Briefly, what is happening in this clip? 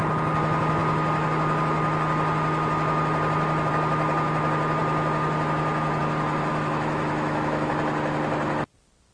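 Steady engine and rotor drone from a helicopter cabin.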